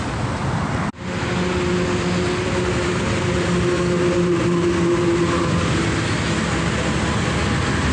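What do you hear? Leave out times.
Steady traffic noise from a busy highway: cars and trucks going past.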